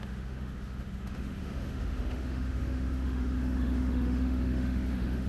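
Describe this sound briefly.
Steady rain hiss with the low, even hum of a motor vehicle's engine running at a steady speed on the street.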